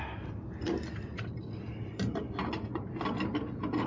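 Irregular small mechanical clicks and ratcheting, about a dozen over three seconds, coming faster in the second half.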